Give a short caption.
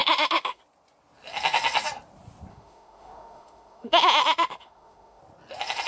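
Goats bleating.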